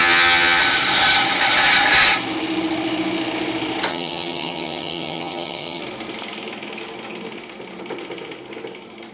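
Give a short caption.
Craftsman 103.0103 bandsaw with a Century 1/2 hp electric motor starting up and running with a steady hum.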